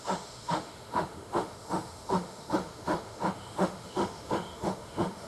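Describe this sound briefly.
Steam locomotive hauling a goods train, its exhaust chuffing in a regular beat with steam hiss. The beats grow louder and quicken slightly as it draws near and passes.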